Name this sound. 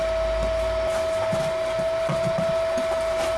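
whine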